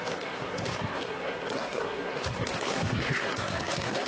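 Plastic jewellery packets being handled: scattered light clicks and crinkles, with a few soft low thumps about two and a half to three seconds in.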